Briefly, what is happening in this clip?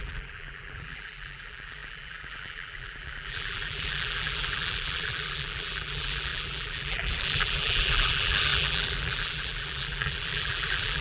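Skis hissing and scraping over packed snow during a downhill run, with wind rumbling on the microphone.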